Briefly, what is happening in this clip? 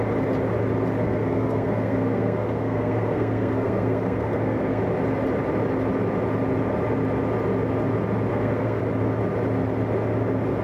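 Steady cabin noise of a Bombardier CRJ-200 regional jet in cruise: an even rush of airflow with the drone of its rear-mounted General Electric CF34 turbofans, carrying several steady hum tones.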